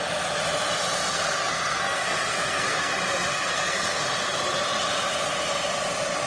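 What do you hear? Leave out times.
Giant-scale radio-controlled AgustaWestland AW139 model helicopter running with a steady whine and rotor noise as it lifts off and flies. The pitch of the whine sweeps up and down in arcs as it manoeuvres.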